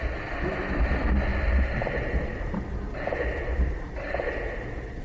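Replay of a just-captured EVP recording: a steady band of hiss that cuts out briefly about three times, over low dull thumps.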